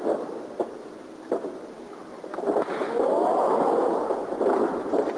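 Arena crowd noise with scattered sharp clicks, swelling into a louder stretch of crowd shouting about two and a half seconds in, on worn, muffled tape audio.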